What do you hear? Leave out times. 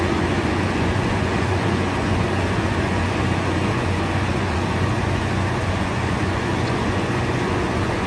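Ex-JR Hokkaido Kiha 183 diesel railcar train pulling away from the platform, its diesel engines giving a steady rumble.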